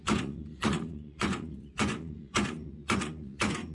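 Hammer striking a grommet-kit hole cutter nine times in a steady rhythm, about two blows a second, punching a hole through a rubber-backed rug resting on a metal truck bed. Each blow is a sharp knock with a short ring.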